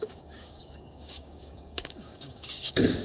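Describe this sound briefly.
A basketball on an outdoor concrete court.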